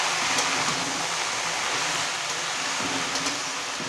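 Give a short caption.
Red amaranth leaves sizzling in hot oil in a metal kadai.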